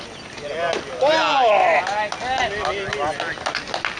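A pitched baseball arrives at the plate with one sharp crack about a second in, followed by a loud shouting voice and a few more short sharp clicks near the end.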